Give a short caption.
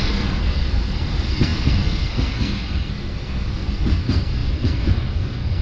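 Freight train passing close by.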